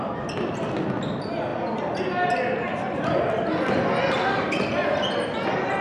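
Basketball bouncing and sneakers squeaking on a hardwood gym floor, with repeated sharp bounces and several brief high squeaks over a constant murmur of crowd voices echoing in the gym.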